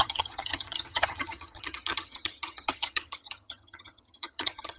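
Rapid typing on a computer keyboard, a fast run of faint key clicks that thins out briefly a little past halfway and then picks up again. It is heard through a USB condenser gaming microphone with its hardware noise-suppression button switched on, which leaves the clicks still audible but reduced.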